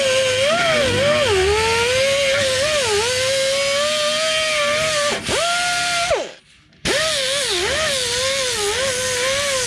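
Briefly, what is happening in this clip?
Angled pneumatic die grinder with a sanding disc, grinding rust scale off a rusty brake caliper bracket so the metal is back to clean, solid metal.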